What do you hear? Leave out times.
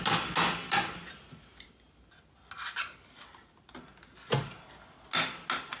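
Irregular knocks, clicks and scraping of sheet metal as the air handler's heater-strip and control panel assembly is handled and shifted. The sounds come in clusters of several sharp strikes, with rubbing between them.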